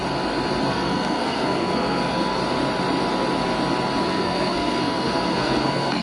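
Steady indoor machine hum and hiss with a faint, constant high whine, unchanging throughout.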